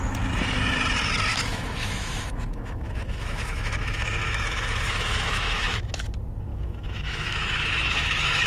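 A small RC car driving across a lawn: a faint, steady whir from its electric motor, with its tyres brushing through the grass. There is a light click at the start and another about one and a half seconds in, and the sound grows a little louder near the end.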